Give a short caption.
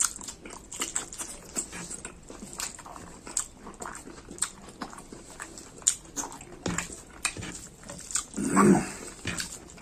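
Close-miked chewing and lip-smacking of a person eating pork curry and rice by hand, with crisp bites of raw cucumber and green chili: a constant run of wet smacks and clicks.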